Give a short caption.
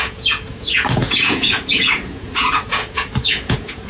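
Pet bird chirping, a run of short faint calls, a few of them dropping in pitch, with occasional light taps.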